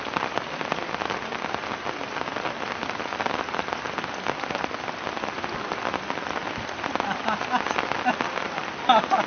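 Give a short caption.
Steady monsoon rain falling and pattering.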